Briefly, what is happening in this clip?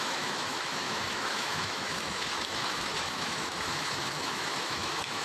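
Heavy rain falling steadily on paving and sheet roofs, a dense, even hiss with no let-up.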